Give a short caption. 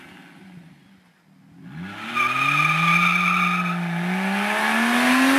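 2010 Mazda CX-9's V6 running with the muffler unbolted, so the stock exhaust is open and loud. The engine note falls away as it passes.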